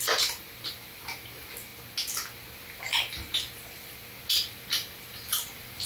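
Eating sounds of cheese toast: open-mouthed chewing with wet lip smacks, and the toast being pulled apart by hand, heard as a string of short, irregular clicks and crackles.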